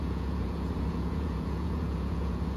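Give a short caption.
2015 Jeep Grand Cherokee engine idling steadily, an even low hum that doesn't change.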